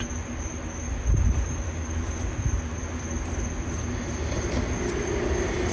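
Crickets chirring in a steady high drone over a constant low rumble, with a single dull thump about a second in.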